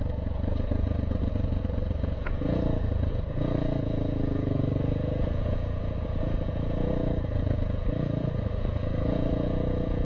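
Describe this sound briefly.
Trail dirt bike's engine running and rising and falling in pitch with the throttle over a rough, rocky track, with scattered sharp clacks from stones and the bike's chassis jolting over the ruts.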